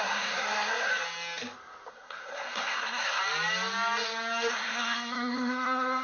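Small 12-volt DC motor of a homemade mini bench drill whining, its pitch wavering, then winding down to a stop about a second in. After a click it spins back up with a rising whine and runs steadily.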